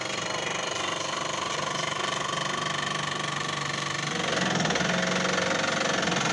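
Electric motor of a homemade hydraulic press built from a 12-tonne car bottle jack, starting abruptly and running steadily as the press bears down on 20 mm square steel tubing. About four and a half seconds in, its note steps higher and louder.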